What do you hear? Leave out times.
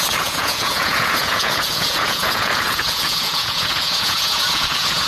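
Moving express passenger train heard from on board: steady running rumble and hiss of the wheels on the track.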